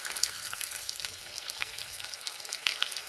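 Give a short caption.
T-bone steak sizzling in butter with crushed garlic in a frying pan: a steady crackling hiss with frequent pops of spitting fat.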